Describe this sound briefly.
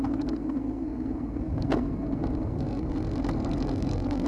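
Wind rushing over the microphone with road noise while riding a Daymak Kingston 72-volt electric scooter.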